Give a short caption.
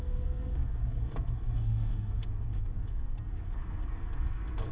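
Car driving along the road: a steady low rumble of engine and tyres.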